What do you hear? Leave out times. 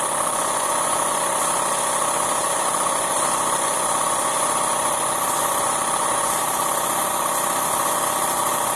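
Air compressor running steadily, with the air hiss of a gravity-feed spray gun laying on epoxy primer.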